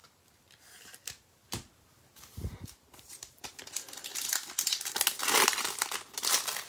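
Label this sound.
card pack wrapper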